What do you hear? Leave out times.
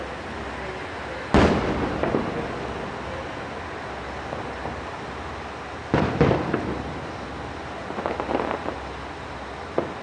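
Aerial fireworks shells bursting.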